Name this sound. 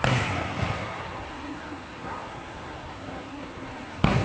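volleyball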